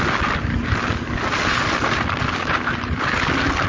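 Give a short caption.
Two-stroke Evinrude outboard on a small speedboat running at speed.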